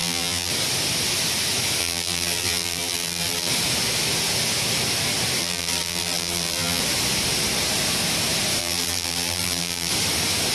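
Steady, loud machinery noise with a low hum underneath: a grain cleaning plant's motors and blowers running.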